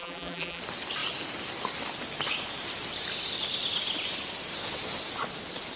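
Forest ambience with a small songbird singing: a quick run of about eight high, down-slurred notes about two and a half seconds in, with a few single high notes before it.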